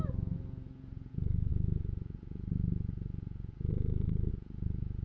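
Domestic cat purring: a low, rapidly pulsing rumble that swells and fades about every second and a quarter with each breath in and out. A brief higher-pitched sound that rises and falls is heard right at the start.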